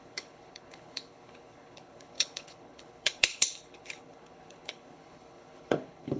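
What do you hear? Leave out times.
Small metal clicks, taps and short scrapes from a water pressure gauge being taken apart by hand with a pick, its needle and dial face worked off the brass movement. The clicks come scattered.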